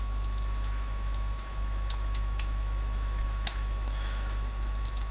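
Computer keyboard typing: irregular, separate key clicks as a password is entered, a few keys a second with short pauses, over a steady low hum.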